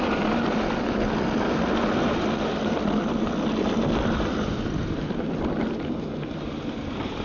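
Mountain bike tyres rolling over a gravel and dirt trail, with wind rushing on the handlebar-mounted microphone, a steady noise that drops a little about halfway through.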